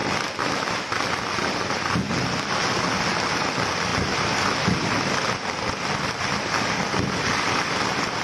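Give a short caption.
A long barrage of firecrackers going off in very rapid succession, a dense continuous crackle that never pauses.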